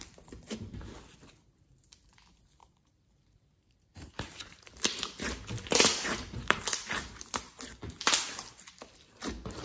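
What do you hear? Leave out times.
Hands squishing and kneading a glossy slime, making wet crackling and popping sounds in several bursts with short pauses.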